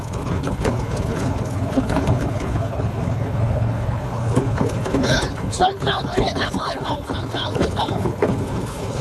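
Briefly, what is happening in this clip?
E-Z-GO golf cart driving over a dirt track: a steady running rumble with the body knocking and rattling over bumps.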